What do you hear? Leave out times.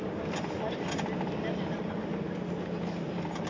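Bus engine and road noise heard from inside the cabin.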